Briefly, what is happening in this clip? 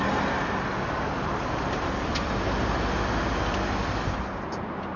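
A car driving.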